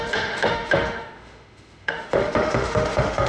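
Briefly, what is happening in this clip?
Chef's knife thinly slicing an onion on a wooden cutting board.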